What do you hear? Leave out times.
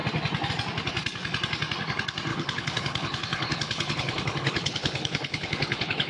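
Single-cylinder diesel engine of a two-wheel walking tractor (power tiller) running steadily under load as the tractor pulls through deep mud, with a fast, even chugging.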